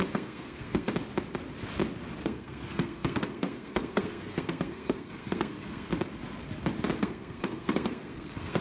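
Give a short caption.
Many fireworks going off at once: a rapid, unbroken string of bangs and crackles from rockets bursting overhead.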